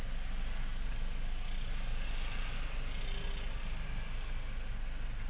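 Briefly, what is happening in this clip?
City street traffic with a steady low engine and road rumble of motorbikes and cars, and short vehicle horn honks sounding several times.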